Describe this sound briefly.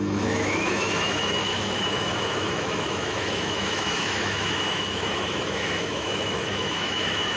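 Boost'R Smart hand dryer switching on under a hand.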